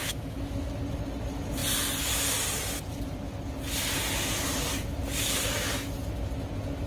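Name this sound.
pump sprayer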